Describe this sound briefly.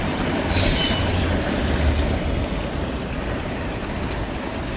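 Wind buffeting the microphone over a steady rush of creek water.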